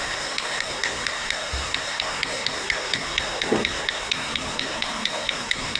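Traditional hand-tapped tattooing: a wooden stick striking a bamboo needle holder against the skin in quick, even taps, about four a second, with a short break about a second in.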